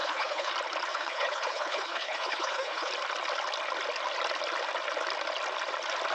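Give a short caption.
Small woodland stream running over rocks in a little cascade: a steady, even rush of splashing water with no deep rumble.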